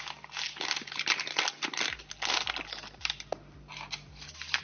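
Clear plastic bag and powder sachet crinkling and rustling as they are handled, a continuous run of crackles.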